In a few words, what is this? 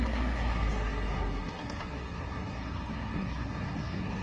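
wheel loader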